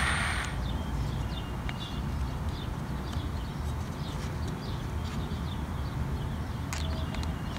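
A cordless drill boring into a small plywood block, stopping within the first second. After it, a low steady rumble with faint small ticks and chirps while screws are turned into the wood with a hand screwdriver.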